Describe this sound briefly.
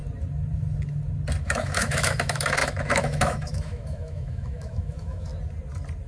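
Handling noises as an RC car is unpacked: a paper instruction leaflet rustling and a small clear plastic bag crinkling, in short irregular bursts over a steady low hum.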